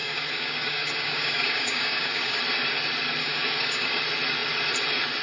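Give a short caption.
Shortwave receiver static from a WebSDR tuned in the 20-metre amateur band, a steady hiss.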